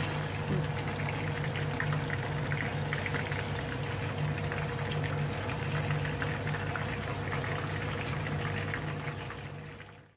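Battered chicken pieces sizzling and crackling as they fry in hot oil in a pan, over a steady low hum. The sound fades away and cuts out for a moment near the end.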